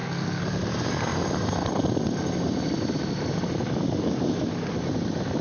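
Honda ATV engine running under way over a steady rushing noise. Its even drone wavers for a few seconds in the middle before settling again.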